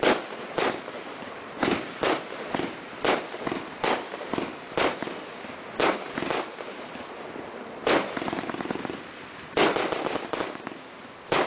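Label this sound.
firework cake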